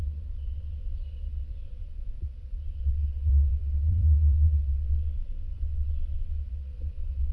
Georgioupoli, Crete, a fence
the sounscape caught on a fence with contact microphones
3 May 2019, 16:45